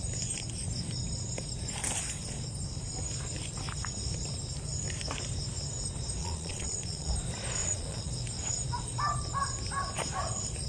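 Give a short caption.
Night-time insect chorus: crickets trilling steadily in high, finely pulsing tones. A few times an animal gives a short run of four or five quick, clipped calls over it, and a low steady rumble runs underneath.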